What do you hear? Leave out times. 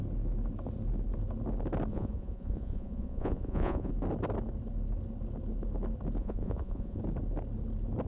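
Wind buffeting an action camera's microphone while cycling.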